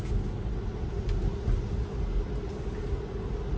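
Steady low rumble of tyre and road noise heard inside the cabin of an electric Tesla driving on a wet road.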